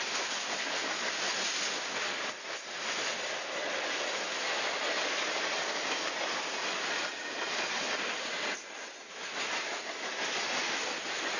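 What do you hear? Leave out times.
Freight cars of a mixed freight train passing close at speed: steel wheels clicking over the rail joints in a continuous loud, rushing rumble that dips briefly a few times.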